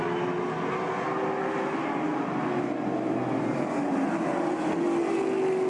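Race car engines running at speed on an oval track, a steady loud drone whose pitch drifts slowly up and down as the cars lap.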